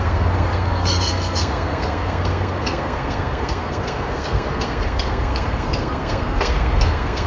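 Outdoor ambience at a polo ground: a steady low rumble with scattered light ticks and a short high chirping burst about a second in.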